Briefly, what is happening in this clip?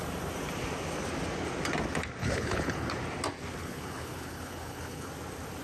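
A Chevrolet Silverado 2500HD's 6.0L V8 flex-fuel engine idling steadily.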